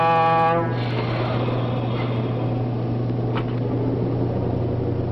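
Diesel locomotive air horn finishing a short blast about half a second in, sounded as the freight train is about to move off. After it the locomotive's diesel engine runs steadily with a low hum.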